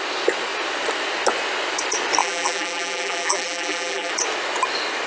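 Irregular clicks of a computer mouse and keyboard, about ten in all, some close together. They come from someone working a 3D modelling program with key shortcuts and mouse clicks. A faint steady hiss lies underneath.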